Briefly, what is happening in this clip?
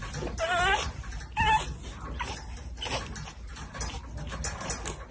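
Pug puppy whining and crying in a string of short, wavering high-pitched whines.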